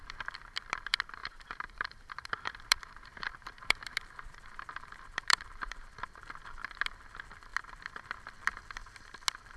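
Bicycle ridden along a rain-soaked road: a steady low wind rumble and the hiss of tyres on wet tarmac, with frequent sharp clicks and knocks.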